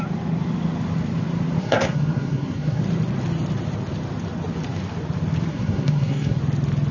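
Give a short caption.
Parottas frying on a large flat iron griddle.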